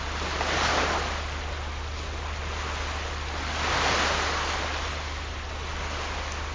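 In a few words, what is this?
waves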